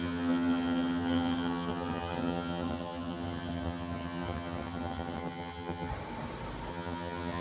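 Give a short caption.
NordWestBahn class 440 (Alstom Coradia Continental) electric multiple unit accelerating away from the platform, its traction motors whining in several tones that rise steadily in pitch.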